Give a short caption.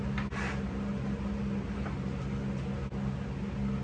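Steady hum of a fan or motor-driven appliance running in a small room, with a few brief rustles and soft knocks.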